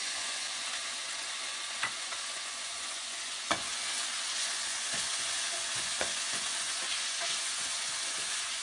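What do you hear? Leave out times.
Chopped onion, tomato and green chillies sizzling in hot oil in a stainless steel pan as they are sautéed, a steady hiss broken by a few knocks and scrapes of a wooden spatula stirring them.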